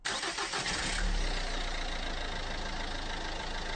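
A car engine cranks and starts, with a quick run of beats for about the first second, then settles into a steady idle.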